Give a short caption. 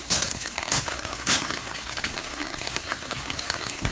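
Footsteps crunching on wet gravel.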